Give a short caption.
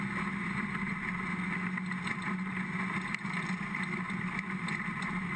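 Dirt-track race car's engine running hard under racing load, heard from on board the car: a loud, steady drone that barely rises or falls.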